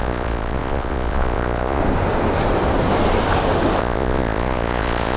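Small ocean waves breaking at the shore and washing up the sand in a steady hiss, with wind rumbling on the microphone.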